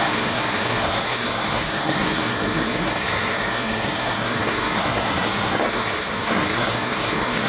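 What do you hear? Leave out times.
Steady machine hiss and hum of a running paper guillotine, with a few short knocks as paper stacks are pushed and squared on its table.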